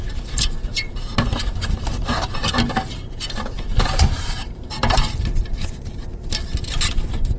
reel to reel tape machine tape and spool handling threading1
handling, machine, reel, spool, tape, thread, threading, up